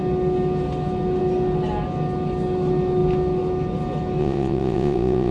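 Airbus A320 jet engines heard from inside the cabin: a steady hum under a constant, even whine that does not rise or fall.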